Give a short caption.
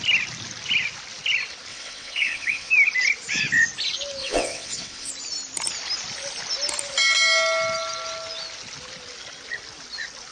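Birds chirping and singing in many short calls.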